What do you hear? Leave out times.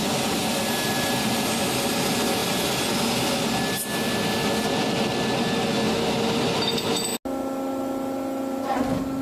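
Carbide-tipped circular saw blade of a Kentai KTC-150NF sawing machine cutting through a 150 mm aluminium round bar.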